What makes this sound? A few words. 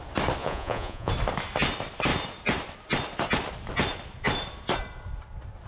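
pistol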